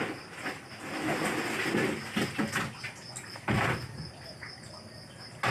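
Plastic tub of live freshwater prawns: rustling and scraping against the plastic, with a loud knock about three and a half seconds in and a sharp click about two seconds later.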